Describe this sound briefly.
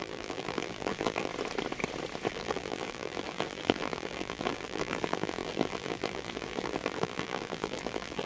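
Steady rain falling on a surface, a dense, even hiss with many distinct drop hits.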